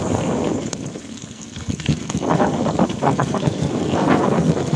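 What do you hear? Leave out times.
Wind buffeting the microphone of a handlebar-mounted phone as a Trek X-Caliber mountain bike rolls over a dirt singletrack, with tyre noise and short rattles from bumps.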